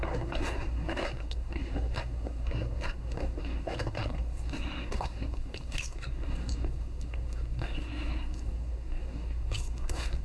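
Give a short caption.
Close-up wet chewing and mouth smacks of someone eating saucy noodles with sausage and potatoes, many small clicks over a steady low hum.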